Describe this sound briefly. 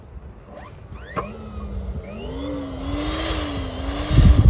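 Helium hissing from a canister into a latex balloon as it is filled, with a wavering tone over the hiss.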